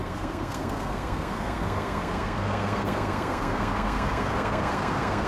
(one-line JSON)
{"title": "Rijeka, Pigeons Invasion - Rijeka, Pigeon Invasion", "date": "2010-08-01 17:35:00", "latitude": "45.33", "longitude": "14.44", "altitude": "7", "timezone": "localtime"}